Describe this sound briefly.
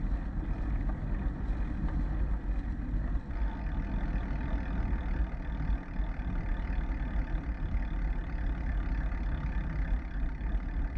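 Steady low rumble of wind buffeting the microphone of a camera on a moving bike.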